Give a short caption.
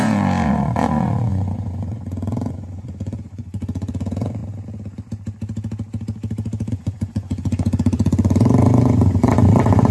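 Modified drag-racing underbone motorcycle engine with an aftermarket exhaust idling.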